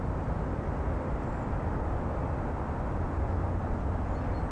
Lithuania, Vilnius, cityscape in green area
Vilnius district municipality, Lithuania, 6 November